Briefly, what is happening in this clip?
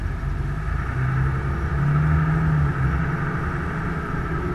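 Land Rover Discovery 5's diesel engine and road noise while driving, with a steady low rumble of wind on a camera mounted on the bonnet; the engine note swells a few times as it accelerates.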